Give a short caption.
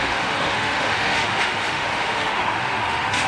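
Heavy diesel truck engine running steadily, a constant low rumble with a steady hum.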